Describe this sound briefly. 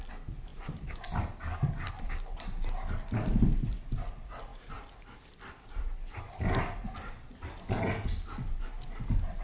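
An old dog and a nine-week-old puppy play-wrestling on carpet: irregular scuffling and thuds of paws and bodies, mixed with short dog play noises.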